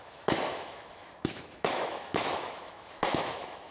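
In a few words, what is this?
firework cake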